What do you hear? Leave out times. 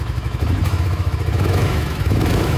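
BSA Gold Star 650's 652 cc liquid-cooled single-cylinder engine idling steadily through its single exhaust, just after being started.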